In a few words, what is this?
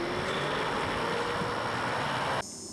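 truck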